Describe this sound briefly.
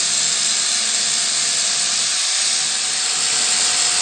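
Handheld angle grinder with an abrasive disc grinding the steel teeth of a truck differential pinion gear, to shape a broken tooth under repair: a harsh grinding hiss over a steady motor whine.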